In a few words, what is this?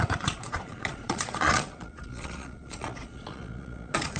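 plastic card holders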